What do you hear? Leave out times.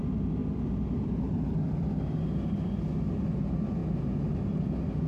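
Fire trucks' engines running at a fire scene, a loud, steady low rumble.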